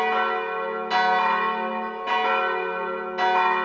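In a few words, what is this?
church bells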